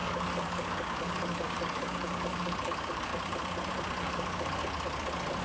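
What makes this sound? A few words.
locomotive engine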